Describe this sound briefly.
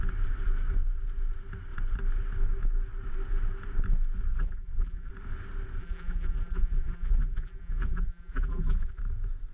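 Wind buffeting a helmet-mounted camera on a downhill mountain bike descending a dirt trail, with the rumble of the tyres and frequent short knocks and rattles from the bike over rough ground.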